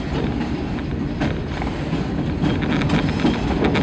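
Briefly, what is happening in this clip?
Freight train passing close by: a steady rumble of steel wheels with rapid, irregular clacks as the wagons roll over the rail joints.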